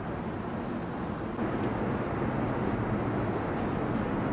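Steady cabin noise of an Airbus A350-900 in cruise, a broad rush of airflow and engine noise heard from inside the cabin. It steps up slightly in loudness about one and a half seconds in.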